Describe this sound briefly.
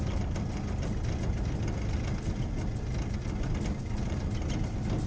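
Small outboard motor running steadily at low trolling speed, pushing a wooden rowboat, with an even rapid beat.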